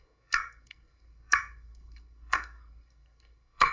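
Four sharp mouth clicks, about a second apart, each a short hollow pop made with the tongue, of the kind a dry mouth produces.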